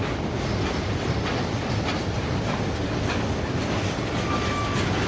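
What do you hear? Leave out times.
Freight wagons loaded with steel coils rolling past, a steady rumble with the clickety-clack of their wheels over the rail joints.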